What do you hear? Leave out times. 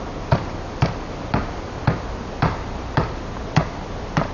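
Small axe chopping into a wooden log.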